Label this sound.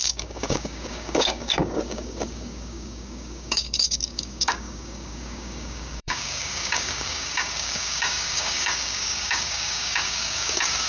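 ratchet wrench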